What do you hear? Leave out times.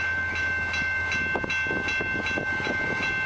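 Level-crossing warning bell ringing steadily with rapid repeated strokes while the gates are down.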